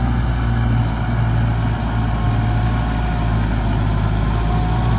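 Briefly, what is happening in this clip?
Kubota M6040SU tractor's diesel engine running steadily under load while driving a rear rotary tiller through wet soil, with a whine that wavers slowly up and down in pitch.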